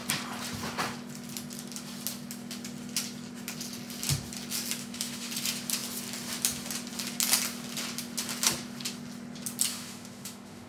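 Irregular light clicks and taps, like keys being pressed on a computer keyboard, over a steady low hum.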